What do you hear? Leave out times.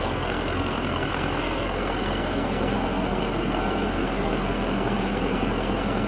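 An engine running steadily at idle, an even drone that does not change in pitch or level.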